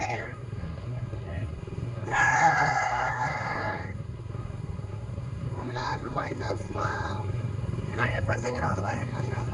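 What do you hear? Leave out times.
Small engine of an amusement-park antique-car ride running steadily under voices calling out.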